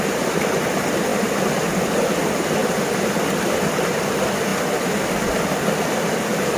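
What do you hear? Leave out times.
Flowing river water, a steady even rush.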